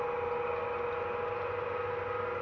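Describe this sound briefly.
OO gauge model train running on the layout: a steady hum with several fixed tones, unchanging throughout.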